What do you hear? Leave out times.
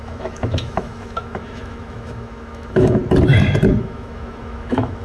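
Brass ballcock valve knocking and scraping against the plastic tank wall as its threaded tail is pushed through the inlet hole. There are a few light clicks.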